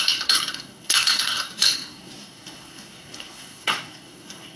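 A small glass dish clinking and tapping against the rim of a sauté pan as its contents are tipped in: a quick run of clinks over the first two seconds, then a single knock near the end over a faint steady hiss.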